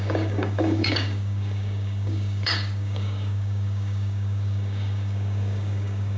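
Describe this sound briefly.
Steel plate clinking and scraping against the milling machine's table-end bracket as it is fitted over a stud.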